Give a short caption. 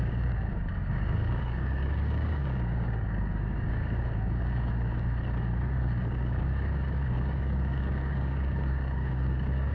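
Single-cylinder Briggs & Stratton Animal engine of a quarter midget race car running steadily, heard from on board.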